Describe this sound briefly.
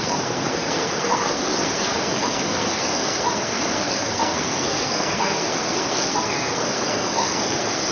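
Steady high-pitched drone of an insect chorus.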